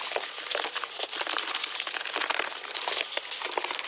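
Upholstered mattress cushions being shifted and laid into place to turn the dinette into a bed: irregular rustling of fabric with soft knocks and clicks.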